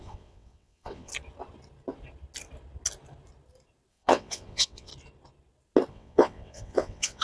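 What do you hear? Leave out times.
Close-miked eating sounds: wet chewing and irregular sharp crunches and mouth clicks as raw side vegetables such as petai beans and leunca berries are bitten and chewed.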